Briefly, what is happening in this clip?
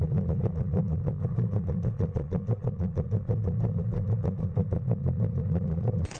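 Machine gun mounted on a robot dog firing single shots and short bursts at uneven intervals, each crack trailing off in an echo.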